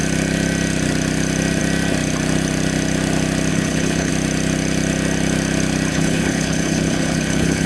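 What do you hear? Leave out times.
Engine of a large water pump running steadily as it draws water out of a lake.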